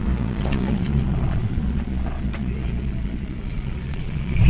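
Car engine and road noise heard from inside the cabin, a steady low rumble. Near the end a louder, steady low engine hum comes in.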